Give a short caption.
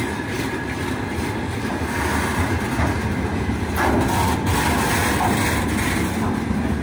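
Loaded freight wagons of a long train rolling past at close range, with a steady rumble of wheels and rattling, clattering cars. The sound fades as the last wagons draw away.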